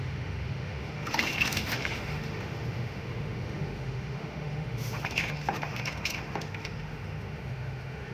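Water dripping and splashing into a plastic basin in two short spells as a wet frog is handled, over a steady low hum.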